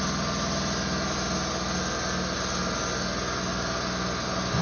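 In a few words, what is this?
spray gun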